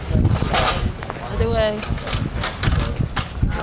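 Indistinct voices with no clear words, including a short, high-pitched voice that rises and falls about two seconds in, over a steady low rumble.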